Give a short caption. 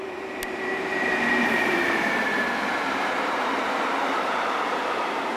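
A class 152 electric locomotive hauling a freight train of hopper wagons passes close by. The noise swells as it approaches, a high whine falls in pitch as the locomotive goes past, and the wagons keep up a steady loud rumble as they roll by.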